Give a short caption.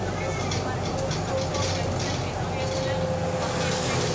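Inside a bus on the move: the engine and drivetrain run with a whine that drifts up and down with speed.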